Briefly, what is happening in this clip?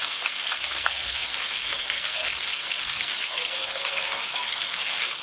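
Whole grouper frying in hot olive oil in a wok.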